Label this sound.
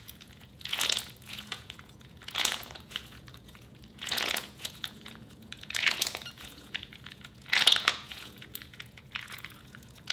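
slime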